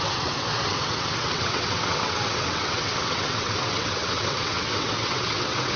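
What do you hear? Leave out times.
Water jets of a large multi-jet fountain rushing up and splashing back into the basin: a steady, dense rush of falling water.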